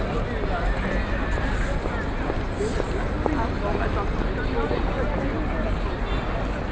Jiujiang Road, Shanghai - in the corner
Intersection corner, The crowd at the intersection, Traffic Sound, Binaural recordings, Zoom H6+ Soundman OKM II